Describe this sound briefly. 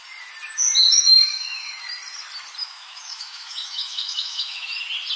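Birds chirping and trilling in bursts with quieter gaps between them, thin and high-pitched with no low end.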